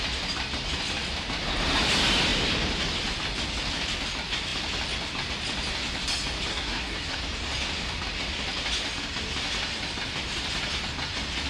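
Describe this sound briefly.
Long freight train of open-top wagons running through at high speed, a steady rumble of wheels on the rails.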